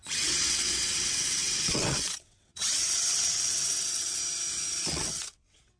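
Power drill boring holes through a gloss black plastic car front splitter, in two runs of two to three seconds with a short pause between. The motor whines steadily and the bit grabs with a low surge near the end of each run as it breaks through. The drilling stops about a second before the end.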